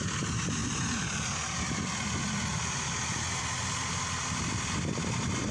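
Backhoe loader's diesel engine running steadily as the machine drives slowly.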